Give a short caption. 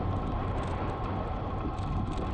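A cross bike being ridden on a road: steady wind noise and tyre-and-road rumble with a constant tone, and a few sharp rattling knocks from the bike over bumps.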